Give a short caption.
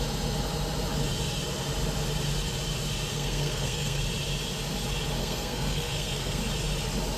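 Bandsaw sawmill running steadily, its blade cutting lengthwise through a willow log, with an even hiss from the cut over the engine.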